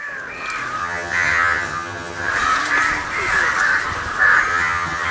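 Birds calling over and over, several calls overlapping, above a steady outdoor hiss that fades in just after the start.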